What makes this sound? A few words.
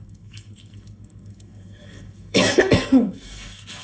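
cough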